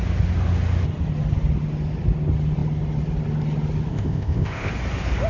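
Steady low rumble of a sailboat under way, with wind and water on deck and a steady hum through most of it. A brief rising pitched sound comes near the end.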